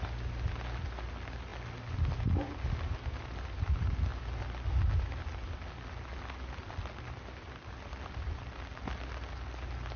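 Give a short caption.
Steady rain falling, with a few dull low thumps.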